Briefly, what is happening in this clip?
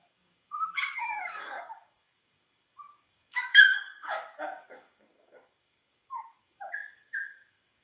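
Two-and-a-half-week-old Labrador retriever puppies whimpering and squeaking in short, scattered calls with pauses between, some of them sliding in pitch.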